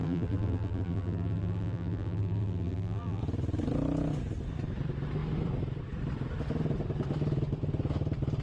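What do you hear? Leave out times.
Dirt bike engines running at low trail speed, heard close up from a bike-mounted camera.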